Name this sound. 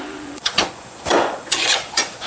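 reel cam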